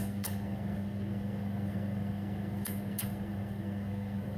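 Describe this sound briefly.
Steady low electrical hum in a small room.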